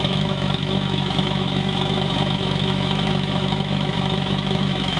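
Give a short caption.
Waste-oil burner with an electric blower, burning waste vegetable oil and cranked up high, running with a steady loud roar and hum.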